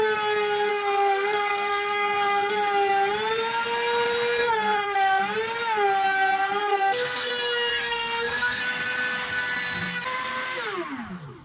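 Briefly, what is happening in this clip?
INGCO laminate trimmer (a small 500 W router) switched on and running at high speed. Its whine sags and wavers in pitch as the bit cuts into the pine.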